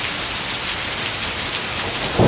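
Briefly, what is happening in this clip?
Steady rain falling.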